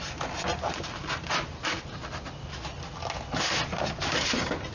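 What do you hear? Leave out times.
Thin scored aluminum sheet being bent back and forth by gloved hands, with many irregular sharp clicks, crackles and pops as the metal flexes and breaks along the score lines.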